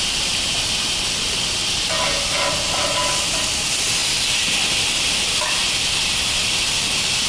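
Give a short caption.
Ground pork patties sizzling on an oiled, preheated cast iron grill pan: a steady hiss that gets a little louder as more patties go down. A few light clinks of a metal spatula against the pan.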